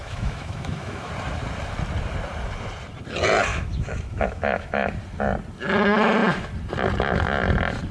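Hippos calling from the water: a run of loud, deep honking grunts starting about three seconds in, some short and clipped, the loudest and longest around six seconds. They come from a pod disturbed by the chase through their waterhole. A low steady rumble lies under the first few seconds.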